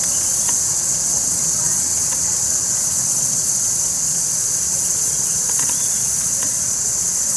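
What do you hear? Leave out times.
Steady, high-pitched drone of a summer insect chorus, with a faint low hum underneath.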